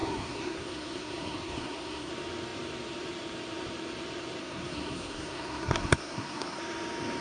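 Desktop PC cooling fans running with a steady whir and a held hum tone. A few short clicks come about five and a half seconds in.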